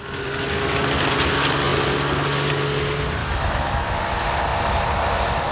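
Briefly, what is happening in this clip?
Hovercraft running across snow-covered ice.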